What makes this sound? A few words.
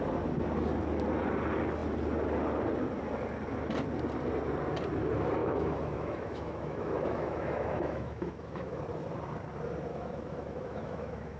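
honey bees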